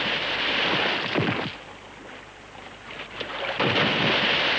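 A horse and rider plunging off a cliff into a lake, heard as heavy water splashes. A splash is already crashing and dies away a little under two seconds in. A second sudden splash of water and spray comes near the end.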